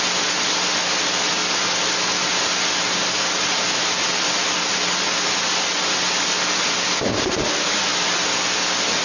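Steady hiss from the sound system's microphone feed with a faint low hum, broken by one short knock about six and a half seconds in; soft rustling starts to rise near the end.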